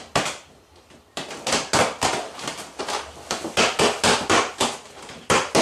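Rubber balloon yo-yos being bounced on their elastic strings: a fast, uneven run of sharp slaps, several a second, as hands hit the balloons. The slaps begin after a near pause about one and a half seconds in.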